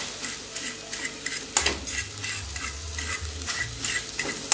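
Scrambled eggs sizzling in a metal frying pan while a spoon stirs and scrapes them round, with two sharper knocks of the spoon on the pan, about two seconds in and near the end.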